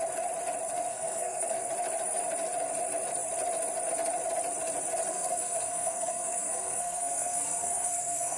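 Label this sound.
drill press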